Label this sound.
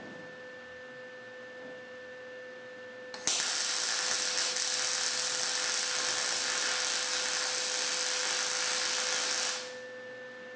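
MIG welder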